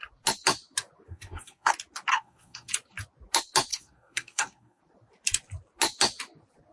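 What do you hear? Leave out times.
Click-type torque wrench on a car's lug bolts.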